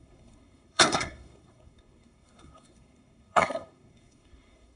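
Two sharp metallic clanks about two and a half seconds apart, each ringing briefly: an emptied tin can knocked against a stainless steel frying pan to shake out the last corn kernels. A faint steady hum sits underneath.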